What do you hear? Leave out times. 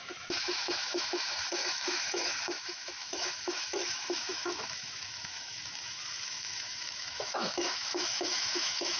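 A wooden spatula scrapes and knocks against a steel kadai as a spice paste with bitter greens (tita saag) is stirred and fried in oil, sizzling steadily.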